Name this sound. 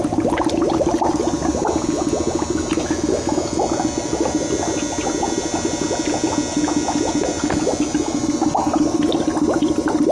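gas bubbling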